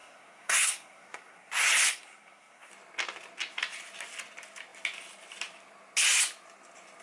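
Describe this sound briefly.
Sharpened kitchen knife slicing through a glossy magazine page, a paper test of the edge.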